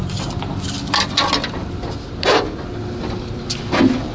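Handling noises around the pickup's open engine bay: a quick run of three sharp clicks or taps, then a couple of brief rubs and knocks, over a low steady hum.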